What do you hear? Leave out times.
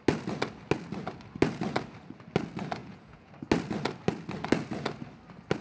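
Fireworks display.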